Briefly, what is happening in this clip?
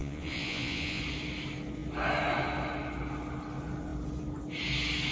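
A man sniffing a glass of lager with his nose at the rim.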